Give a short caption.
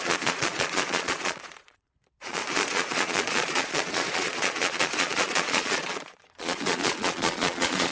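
Jug of rocks, the PSA PDC distraction: rocks rattling inside a plastic jug shaken hard.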